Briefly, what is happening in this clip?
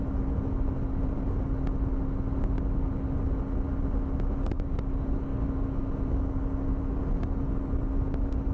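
Motorcycle engine running steadily at cruising speed on the open highway, one even engine note held without change, over a heavy rush of wind and road noise.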